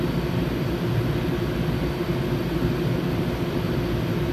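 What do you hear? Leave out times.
Stulz air-conditioning unit running with its compressor and fans on, a steady hum with a few constant low tones over an even rush of air. The unit is cooling normally after its control wiring was repaired.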